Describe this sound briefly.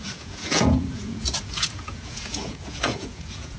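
Door window glass of an NA Mazda Roadster (Miata) being worked up and out of the door, rubbing and scraping in its channels.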